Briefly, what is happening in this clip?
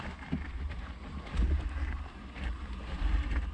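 Mountain bike rolling down a dirt trail.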